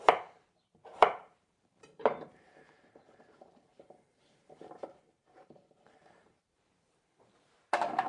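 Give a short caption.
Chef's knife chopping sweet potato into chunks on a wooden cutting board.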